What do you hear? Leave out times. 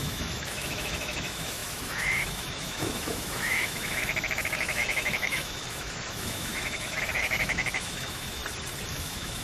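Steady rain with frogs calling over it.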